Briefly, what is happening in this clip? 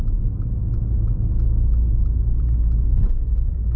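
Cabin sound of a 2016 Mercedes-AMG GLA 45 on the move: a steady low road and engine rumble, with the 2.0-litre turbo four-cylinder humming faintly underneath and a few sharp knocks from the road.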